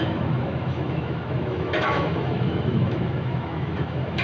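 Wire grille guard of a stand fan being handled and clipped into place: three sharp metallic clicks about two seconds apart, the middle one loudest, over a steady low hum.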